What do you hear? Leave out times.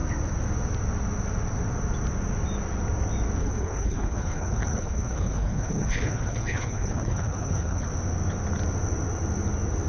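A steady high-pitched insect drone over a low rumble.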